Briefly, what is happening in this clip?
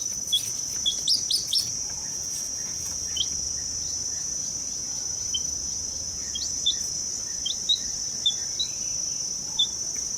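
A steady high insect drone, like crickets, under many short, high chirps from a small bird.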